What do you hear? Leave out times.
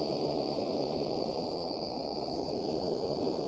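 Steady hissing roar of a portable gas camping stove's burner under a pot of boiling instant noodles, unbroken and even throughout, with a constant thin high tone above it.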